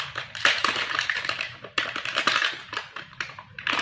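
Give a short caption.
Thin clear plastic bag crinkling and crackling in bursts as it is pulled open by hand.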